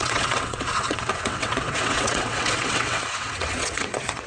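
Dry orzo pasta pouring from a plastic bag into a metal measuring cup: a continuous patter of many small grains ticking into the cup, with the plastic bag crinkling.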